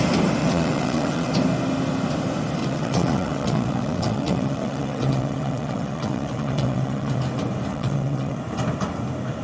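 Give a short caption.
Diesel engine of a dump truck running.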